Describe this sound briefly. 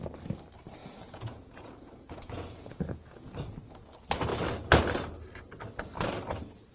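Handling noises of a refrigerator's bottom freezer drawer door being fitted onto its slide rails and pushed shut: scattered clicks and knocks of plastic and metal.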